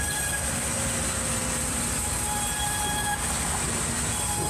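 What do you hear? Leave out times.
Sawmill band saws running and cutting timber: a steady high hiss with faint whining tones that come and go.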